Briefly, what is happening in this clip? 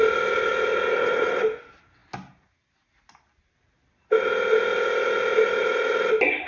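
Telephone ringback tone from an outgoing call placed with a computer auto dialer.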